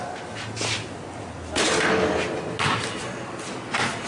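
A basketball on a concrete court: several sharp thuds from bouncing and shooting. The loudest comes about two seconds in and rings on briefly.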